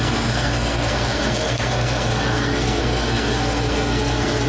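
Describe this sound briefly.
Steady low mechanical hum from a running appliance.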